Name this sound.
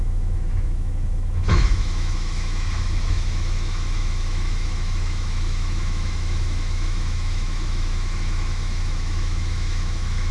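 tap water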